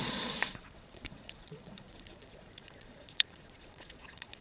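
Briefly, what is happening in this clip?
Scuba diver breathing underwater through a regulator.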